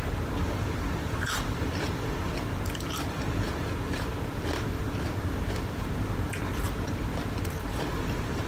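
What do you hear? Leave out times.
Close-up chewing of crunchy raw cucumber, faint.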